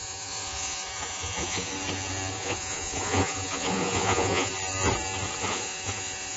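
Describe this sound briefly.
Beardo PR3058/59 electric beard trimmer running with a steady buzz, its blades pressed against the edge of a sheet of paper.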